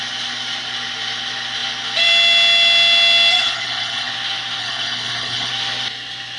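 Sound-equipped model WDG-4P diesel locomotive with a steady diesel running sound from its small speaker, over the whir of its motor and gears. About two seconds in it gives one loud air-horn blast lasting about a second and a half. The running sound drops a little about five and a half seconds in.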